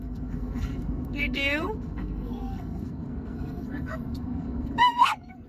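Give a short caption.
Pit bull making 'talking' vocalizations: whining, howl-like calls that slide up and down in pitch.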